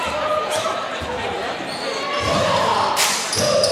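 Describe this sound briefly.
Basketball being dribbled on a hardwood gym floor, the bounces echoing in a large gym over steady crowd chatter.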